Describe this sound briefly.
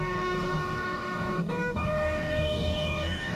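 A solo brass horn plays a slow call in long held notes.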